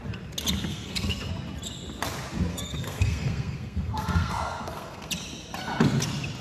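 Badminton doubles rally: sharp racket strikes on the shuttlecock and quick footfalls on a wooden court, with short shoe squeaks about four and five and a half seconds in.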